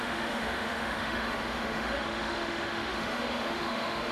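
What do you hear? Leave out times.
Table-mounted router running steadily at full speed, its whine rising to pitch just after start-up, as wooden uprights are fed past a quarter-inch round-over bit set low for a shallow round-over.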